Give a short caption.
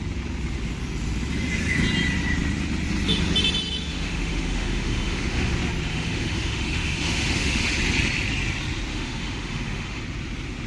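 Busy street traffic with motorcycles and cars running past, and several short horn honks scattered through it.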